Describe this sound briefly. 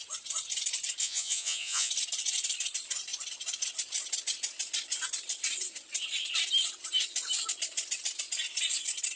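Little egret chicks giving rapid, high-pitched clicking chatter in uneven runs.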